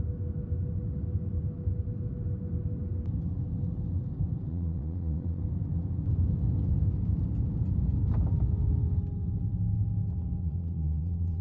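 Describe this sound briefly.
Jet airliner cabin noise from a seat over the wing.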